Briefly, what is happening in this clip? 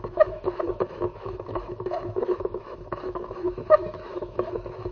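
Thin bamboo strips creaking and crackling in dense small ticks as they are wound and pressed tight into a coiled bamboo cup form.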